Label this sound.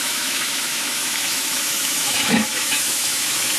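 pouring beans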